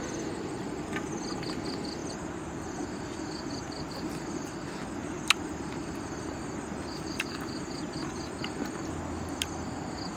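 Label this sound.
insects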